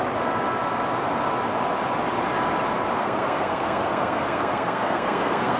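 Steady airport apron noise: a continuous jet hiss with a faint thin whine running through it, from aircraft turbines idling nearby.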